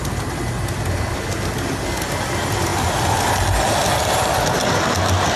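Large-scale (G-scale) model train, a small Bachmann Davenport locomotive pulling Jackson Sharp passenger coaches, rolling along the track toward the microphone. It grows louder over the last few seconds, with light clicks from the wheels on the rails. The coaches' wheel contacts have been freshly oiled, so there is no squeaking.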